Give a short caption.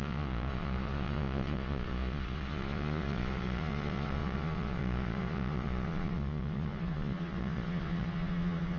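Heavy truck diesel engine running with a steady drone.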